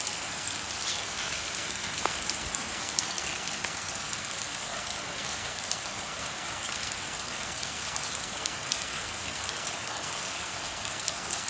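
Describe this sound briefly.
Rain falling steadily on a wet concrete driveway and pooled water, with scattered sharp ticks of drops striking close by.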